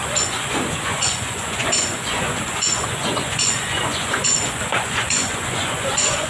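Hand-operated metal bending machine worked by its lever, giving sharp metallic clicks a little more than once a second as the steel tube is bent in steps.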